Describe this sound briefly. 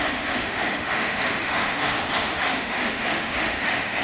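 Steam-hauled freight train working upgrade: a steady, dense roar of the laboring pusher locomotive and the rolling cars.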